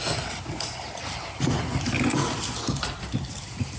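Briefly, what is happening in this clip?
Light handling sounds of a wooden picture frame and its small metal hanging fittings: a few scattered knocks and clicks.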